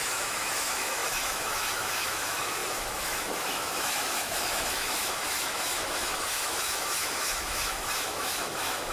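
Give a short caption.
Car-wash high-pressure wand spraying rinse water onto a motorcycle.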